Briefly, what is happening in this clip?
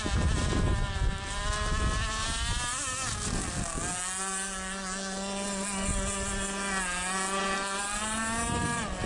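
Seaducer Sport 45 radio-controlled hydroplane's 26cc two-stroke gas engine running out on the water.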